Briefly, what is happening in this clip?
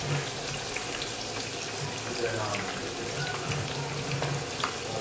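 Oil sizzling with a steady crackle as rolled taquitos fry in a skillet.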